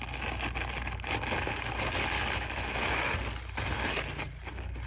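Packaging crinkling and rustling as a shirt is unwrapped and handled, busiest about two to three seconds in.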